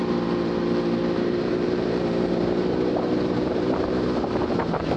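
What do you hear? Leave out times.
Motorboat engine running at a steady pitch.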